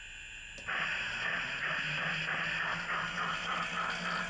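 A Phoenix sound system plays steam-locomotive chuffs through its speaker, starting about half a second in as the speed control is turned up. The chuffs come as a quick, even rhythm. Under them is the steady low hum of the electric drive motor running.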